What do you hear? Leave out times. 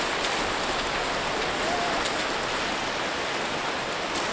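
Steady wash of ocean surf breaking and running up a shallow beach.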